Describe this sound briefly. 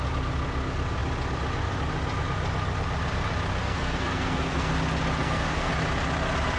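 Idling semi-truck diesel engines, a steady low drone.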